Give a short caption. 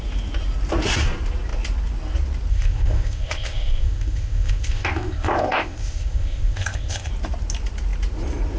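A handful of separate clinks and knocks of a steel knife against a cast-iron pan and cookware as half a red chili pod is cut and handled, some with a short metallic ring, over a low steady hum.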